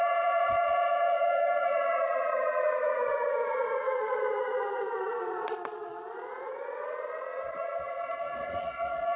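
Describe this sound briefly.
Civil-defence-style siren sounding an alert in long, repeating wails.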